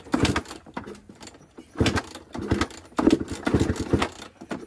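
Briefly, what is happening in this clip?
KTM two-stroke dirt bike kicked over again and again, each kick a short burst of the engine turning over that dies away without catching. A hard-starting engine that will not fire.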